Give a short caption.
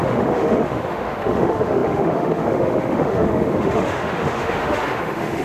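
Wind rushing over the microphone of a phone on a moving motor scooter, mixed with the scooter's running and road noise.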